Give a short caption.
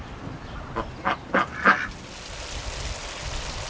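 A duck quacking in a quick run of four or five loud calls, over small birds chirping.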